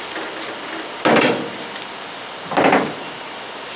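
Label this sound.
knock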